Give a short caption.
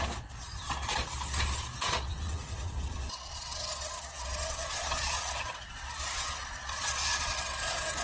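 Small RC rock crawler truck's electric motor and geared drivetrain, fitted with new drive shafts, whining steadily while it crawls, with its tyres scraping and clattering over brick and wood.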